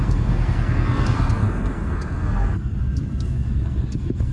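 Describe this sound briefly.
Steady low outdoor rumble of road noise and wind.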